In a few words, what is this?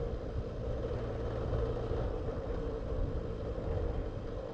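moped engine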